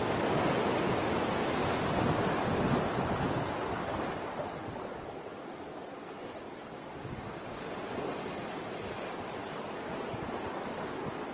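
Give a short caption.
Wind and sea noise.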